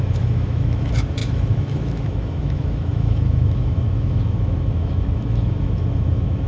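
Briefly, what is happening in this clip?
Steady low rumble, machine-like.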